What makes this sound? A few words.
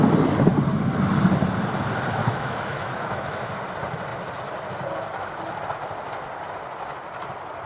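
train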